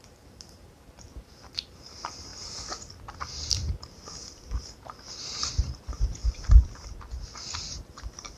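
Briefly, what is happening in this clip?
A person chewing a mouthful of soft, chewy homemade bagel.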